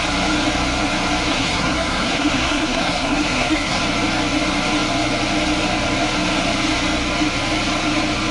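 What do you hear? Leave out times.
Dishwasher running: a steady hum under an even hiss, unchanging throughout.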